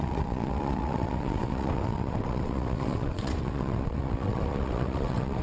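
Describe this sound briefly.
Go-kart heard from on board while lapping: a continuous engine note that rises and falls in pitch as the kart speeds up and slows for corners, over a heavy low rumble.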